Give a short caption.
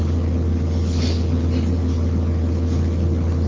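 Classroom room tone: a steady low hum with faint scattered rustles and small clicks.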